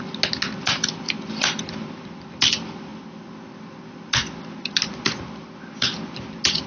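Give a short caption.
Computer keyboard being typed on: irregular runs of short key clicks.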